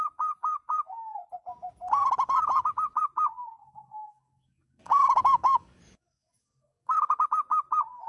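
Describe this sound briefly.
Zebra doves (perkutut) calling, phrase after phrase. Loud runs of quick staccato coo notes alternate with softer, lower, wavering coos.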